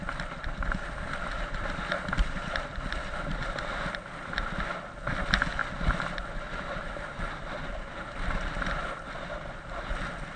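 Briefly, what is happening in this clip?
Mountain bike rolling fast over a rough gravel and mud track: steady tyre noise on the stones, with frequent sharp knocks and rattles as the bike hits bumps. Some wind noise on the microphone.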